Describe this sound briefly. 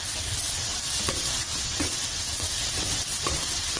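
Diced Spam, carrots, onion and leeks sizzling in oil in a wok, stirred with a wooden spatula that scrapes and taps against the pan now and then.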